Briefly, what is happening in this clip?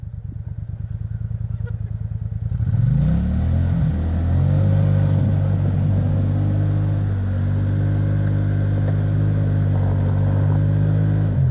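Polaris ATV engine stuck in deep mud, revved hard to drive it out.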